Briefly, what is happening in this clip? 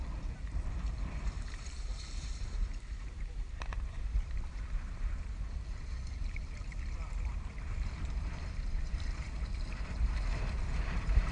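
Wind buffeting the microphone over rushing river water.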